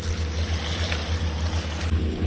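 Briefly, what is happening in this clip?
Small boat's outboard motor running at a steady speed with wind and water noise.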